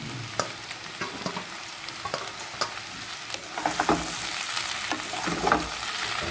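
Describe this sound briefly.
Boiled pasta being stir-fried in a frying pan with scrambled egg and vegetables: a steady sizzle with the repeated scrape of a spatula turning it over.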